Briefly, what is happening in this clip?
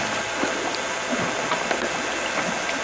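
Lake water lapping at the shore.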